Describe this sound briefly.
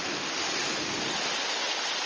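Heavy rain pouring steadily onto paving and puddles.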